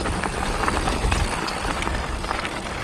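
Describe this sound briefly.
2021 Polygon Siskiu N7 mountain bike rolling down a dirt trail, heard through a GoPro Hero 7 Black's microphone: wind rushing over the mic, with tyre rumble and clatter of the bike over rough ground.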